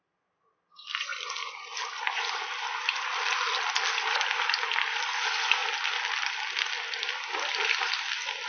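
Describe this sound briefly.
Battered cauliflower pakoras deep-frying in hot oil: a dense crackling sizzle full of tiny pops.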